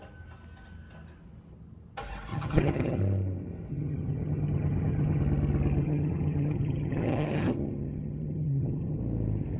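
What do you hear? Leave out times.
Supercharged 6.2-litre Hemi V8 of a 2018 Dodge Challenger SRT Hellcat Widebody with a mid-muffler delete, through its exhaust.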